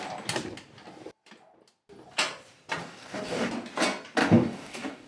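A string of irregular metal clanks and knocks with short pauses between them, from the seat and steel-tube frame of the home-built tractor being handled and sat on.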